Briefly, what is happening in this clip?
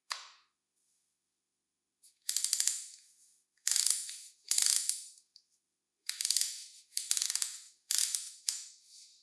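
Sharp plastic clicks from an old National EZ7410 cordless screwdriver as its folding grip and switch are worked.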